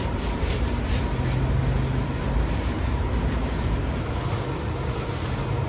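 Cloth rubbing back and forth on a wooden cabinet door, quick wiping strokes repeating a few times a second.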